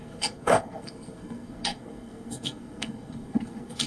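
Clicks and knocks of a Dedolight lamp head and its cable connector being handled and hooked up. One sharp knock comes under a second in, followed by about half a dozen faint, scattered clicks.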